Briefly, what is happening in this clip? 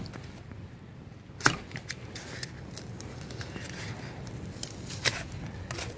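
Hardened Great Stuff expanding foam being picked and crumbled off a tyre by hand: scattered crackles and small taps.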